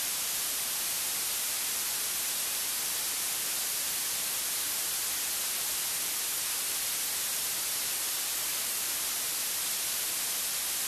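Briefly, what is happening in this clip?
Loud, steady hiss of static like white noise, brightest in the high frequencies: a fault in the recording rather than a sound from the ring.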